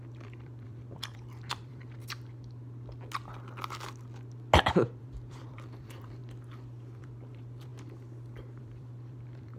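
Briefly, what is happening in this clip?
Close-up chewing and biting of pizza crust, eaten fast, with irregular crisp crunches.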